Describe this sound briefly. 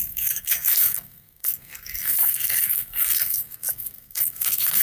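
Gloved hand scraping and raking through dry soil and crumbling rotten wood under a log: irregular bursts of scratchy rustling with a couple of short pauses.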